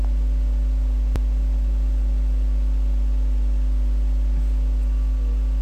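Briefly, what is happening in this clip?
A loud, deep, steady electrical hum at about 50 Hz with a few fainter higher overtones, unchanging throughout: mains hum in the recording chain.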